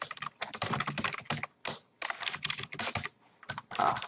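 Computer keyboard typing: quick runs of keystrokes, with two short pauses about one and a half and three seconds in.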